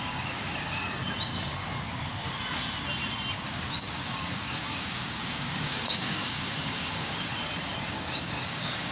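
A bird repeating a short, quick rising chirp about every two seconds, four times, over a steady low background rumble.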